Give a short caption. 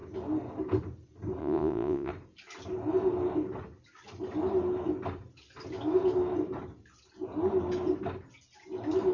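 Samsung washing machine mid-wash.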